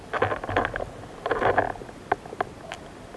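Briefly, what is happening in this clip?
Underwater crackling and sharp clicks in short clusters, about five bursts with single clicks in between, from the speargun, its line and the speared fish being handled close to the camera.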